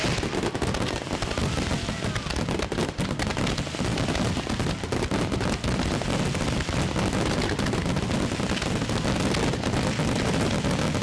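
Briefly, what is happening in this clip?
A rapid barrage of firework shells bursting overhead, with ground fountains firing beneath them.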